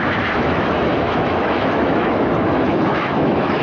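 Jet noise from a formation of BAE Hawk T1 jet trainers, single Adour turbofan each, flying past: a loud, steady rushing sound.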